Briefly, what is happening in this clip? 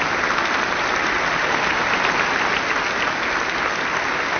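Crowd applause.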